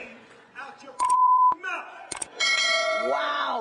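A censor bleep, a single steady pure tone lasting about half a second, cuts into a man's speech about a second in, blanking out a swear word. After the halfway point a notification-style chime of several steady ringing tones starts and runs on under the speech.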